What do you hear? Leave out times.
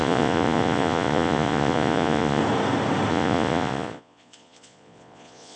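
John Deere S-series combine running with the grain table mounted: a steady mechanical noise with a low, even hum.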